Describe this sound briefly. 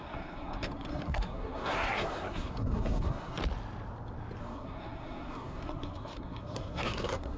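Asphalt shingles being slid and pressed into place on a roof, with scraping, shuffling and light knocks.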